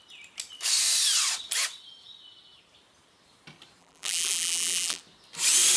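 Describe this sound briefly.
Cordless drill drilling holes in a board, in a series of short runs with pauses between.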